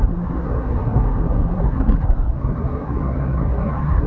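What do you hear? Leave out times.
Car engine and tyre noise heard from inside the cabin while driving. The low engine hum climbs slowly.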